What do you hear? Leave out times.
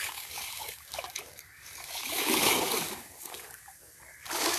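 Water splashing and sloshing in an irrigation ditch as a hoe digs wet mud in the flowing channel, in several irregular bursts.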